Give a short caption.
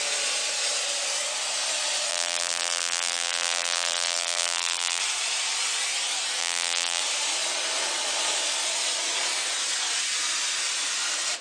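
Spray gun on a mortar spraying machine hissing steadily as it blows out a fine mist.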